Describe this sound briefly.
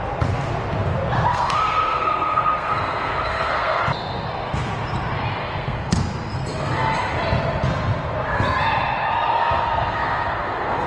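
A volleyball being struck and bouncing, a series of separate sharp thuds spread across the stretch, amid players' voices.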